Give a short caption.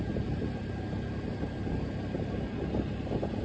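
Motorcycle on the move: a steady, dense rumble of wind rushing over the microphone, with the engine running under it.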